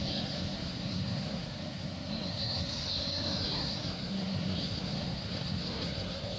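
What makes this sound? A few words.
bird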